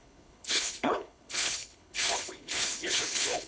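Dior spray foundation pumped from its bottle onto a makeup buffing brush: about four short hissing sprays, each under half a second, starting about half a second in.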